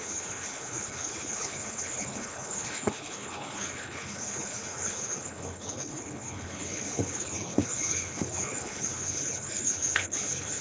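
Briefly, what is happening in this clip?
Steady high-pitched whine over a low hum, the background of a garment factory sewing floor, with a few faint clicks.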